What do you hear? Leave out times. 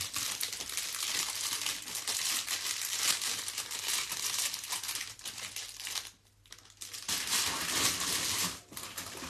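Packaging being handled and crinkled in a steady crackling run, broken by a few short pauses.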